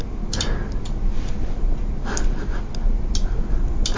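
Computer mouse clicking: a handful of separate, irregularly spaced clicks over a faint steady low hum.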